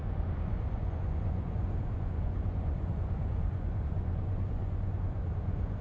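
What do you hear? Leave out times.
Scania R520 truck running at a steady pace, a continuous low engine drone with road noise.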